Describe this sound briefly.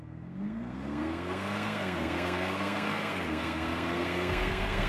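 Alpina XB7's twin-turbo 4.4-litre V8 accelerating hard through its quad-tip stainless steel exhaust. The pitch climbs and drops back at each quick upshift of the 8-speed automatic.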